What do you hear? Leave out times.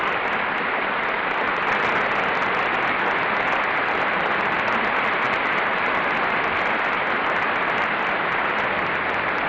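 A large crowd giving a standing ovation, clapping in a dense, steady mass at the close of a speech.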